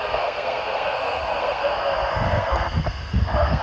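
Steady hiss from a Yaesu FT-470 handheld FM receiver's speaker, the open channel listening to a satellite downlink between calls. Low uneven rumbling joins it in the second half.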